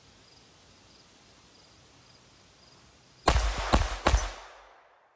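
Three pistol shots from a Glock 44 .22 LR firing 40-grain high-velocity Aguila rounds, about half a second apart, each with a short echoing tail.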